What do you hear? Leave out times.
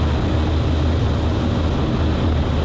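Cessna 140A's four-cylinder piston engine and propeller running steadily in cruise, heard as a loud, unchanging drone inside the cabin.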